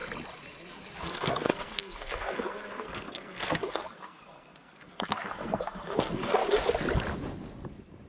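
Wading through a shallow creek: irregular splashing and sloshing of water around the legs with each step, coming in several bursts and fading near the end.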